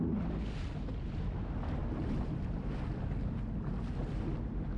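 Jet ski running through choppy water, with wind buffeting the microphone and water splashing against the hull in short, repeated bursts.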